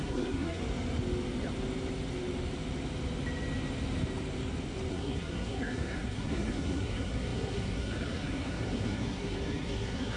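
An engine running steadily: a low rumble with short, faint whining tones that come and go.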